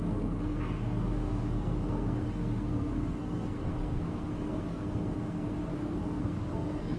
berlin, lafayette building, parking area
soundmap d: social ambiences/ listen to the people - in & outdoor nearfield recordings
Berlin, Germany, 20 May 2009